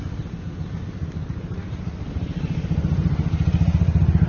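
Low, pulsing engine rumble that grows louder as a motorcycle rides past close by, loudest about four seconds in.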